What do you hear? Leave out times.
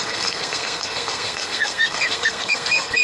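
Osprey calling.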